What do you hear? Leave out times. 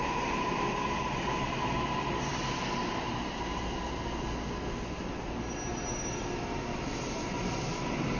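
Electric commuter train, with steady running noise and traction-motor whine.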